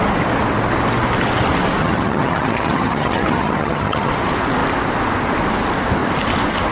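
Steady wash of sea water and wind around a small boat, with a few faint ticks.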